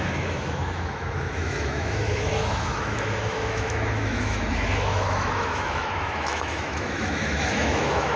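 Cars passing on the road, a rush of tyre and engine noise that swells and then fades near the end. One sharp click comes about two-thirds of the way through.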